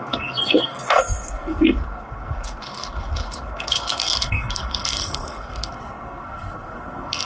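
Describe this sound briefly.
Handling noises.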